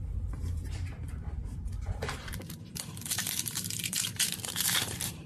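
Foil wrapper of an Upper Deck hockey card pack being torn open, with crinkling and tearing starting about two and a half seconds in and loudest near the end. Before that there is soft rustling as a card is slid into a plastic penny sleeve.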